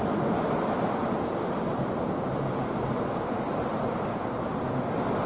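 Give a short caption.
Sea surf washing over a low, flat rock shelf, a steady wash with no single wave standing out, with some wind on the microphone.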